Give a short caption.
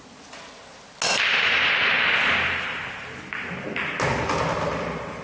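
Pool break shot.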